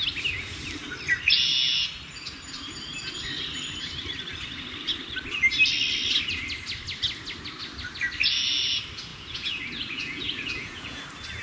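Several songbirds chirping and singing, with one bird's short bright trill heard three times, about every three to four seconds, over a low steady rumble.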